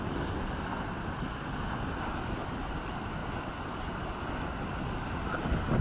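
Wind blowing across the microphone as a steady low rumble, with a stronger gust near the end.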